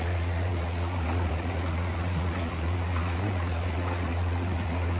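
Stream water running steadily over rocks, an even rushing wash, with a steady low hum underneath.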